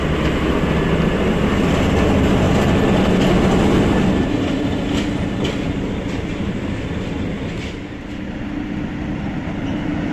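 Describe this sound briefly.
SM42 diesel-electric shunting locomotive's engine running, swelling and fading as it moves.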